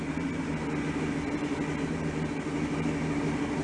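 Oil-injected two-stroke outboard engine idling steadily, its lower unit in a water tank.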